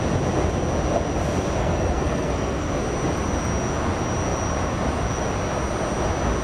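Kawasaki R68A subway car running at speed, heard from inside the car: a steady loud rumble of wheels on rail with a thin, steady high whine over it.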